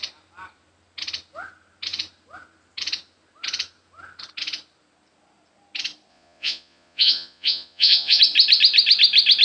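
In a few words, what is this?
bulbul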